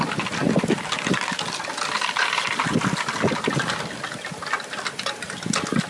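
Sandstorm wind blowing against the microphone: an uneven hiss broken by short gusts and buffets.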